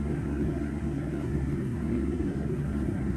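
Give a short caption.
Jet engines of a Boeing 757-200 heard from inside the cabin in flight: a loud, steady drone with a few constant tones, unchanging throughout.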